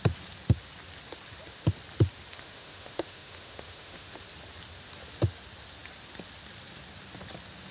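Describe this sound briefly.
Steady rain.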